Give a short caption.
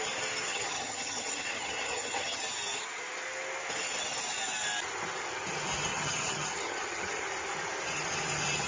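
Angle grinder cutting metal.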